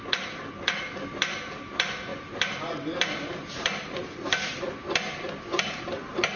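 Foot-pedal handwash stand worked over and over, its metal pedal and linkage clacking about twice a second with no sound of running water: the stand's drum is empty.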